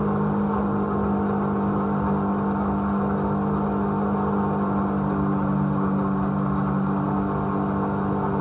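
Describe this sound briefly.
A 250-horsepower BRP Rotax jet-drive engine in a Hewescraft 180 River Runner jet boat, running steadily under way with an even drone.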